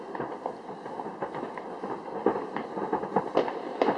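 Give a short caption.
Fireworks display.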